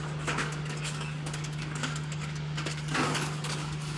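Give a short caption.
Twin-shaft shredder running with a steady low drone while its cutters chew scrap, giving irregular bursts of crunching and clattering.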